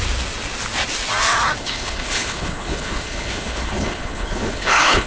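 Harsh, crow-like bird caws: a faint one just before one and a half seconds in and a louder one about four and a half seconds in, over a faint steady hiss.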